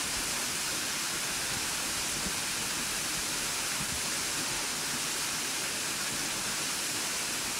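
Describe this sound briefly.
Burgbach waterfall, a tall narrow fall of water pouring down a rock face, making a steady, even rushing hiss that does not change.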